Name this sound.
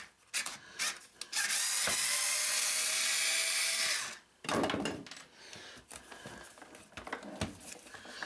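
power screwdriver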